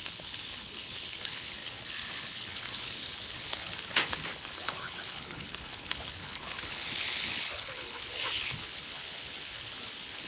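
Strips of pork belly sizzling and spitting on a hot griddle pan over a wood stove, with a few sharp metal clicks, the loudest about four and a half seconds in.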